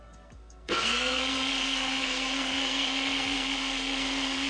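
Electric mixer grinder blending soaked moong dal, quinoa, onion and ginger without water into a thick batter. The motor starts suddenly about a second in, its whine rising briefly as it spins up, then runs steadily.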